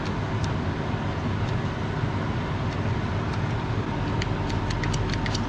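Room air conditioner running with a steady whooshing hum. Near the end comes a quick run of light, sharp clicks, several a second.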